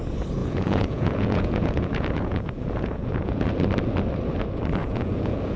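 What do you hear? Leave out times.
Wind buffeting an action camera's microphone on a road bike riding at speed: a loud, steady rumble with frequent short clicks and rattles.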